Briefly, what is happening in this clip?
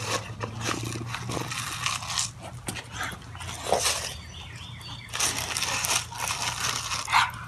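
Pit bulls vocalising amid scattered rustles and clicks.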